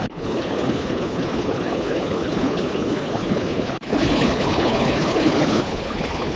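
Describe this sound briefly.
Shallow, fast-flowing stream rushing steadily over boulders.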